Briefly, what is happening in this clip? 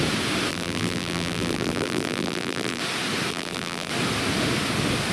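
Ouzoud waterfall plunging into its pool: a loud, steady rush of falling water.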